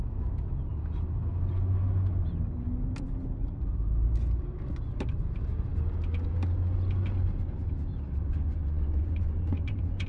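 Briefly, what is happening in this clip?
Scattered light clicks and taps of fingers and a tool cleaning old thermal paste out of the mount where the ignition control module was removed, over a steady low rumble.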